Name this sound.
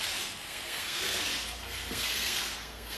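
mop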